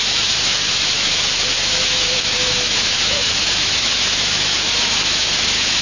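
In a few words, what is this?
hiss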